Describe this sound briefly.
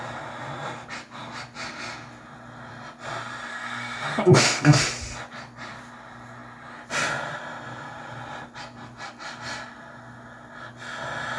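A person's breathing and short gasps close to the microphone, among scattered sharp clicks and knocks.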